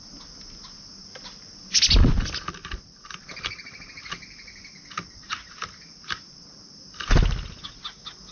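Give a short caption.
A steady high insect chorus of crickets or katydids, with a few sharp loud knocks and rustles from birds landing on and leaving a mesh tray feeder and pecking at the seed.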